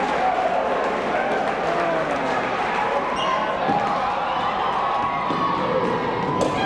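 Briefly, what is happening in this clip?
Live sound of a basketball game in a gym: a crowd talking and calling out the whole way through, with a basketball bouncing on the wooden court floor.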